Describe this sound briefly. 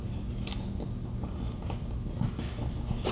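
Small, scattered clicks and ticks of thin cable wires being pressed by hand into the plastic slots of a keystone 110 punch-down jack.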